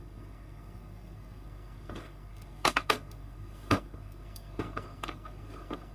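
Hard plastic pieces of a broken spinning top's defence ring clicking and tapping against each other and the plastic basin as they are handled. A few sharp clicks come about three and four seconds in, with lighter taps after. A low steady hum runs underneath.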